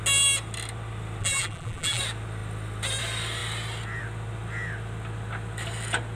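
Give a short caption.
JCB backhoe loader's diesel engine running steadily while the machine digs soil, with scattered short clanks and knocks through the digging.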